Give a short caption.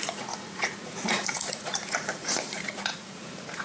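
A dog licking and chewing: faint, irregular wet smacks and clicks of tongue and lips, a few of them louder.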